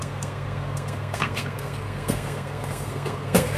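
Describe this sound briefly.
A steady low hum, with a few brief rustles and taps from a folded paper model being handled on a wooden desk.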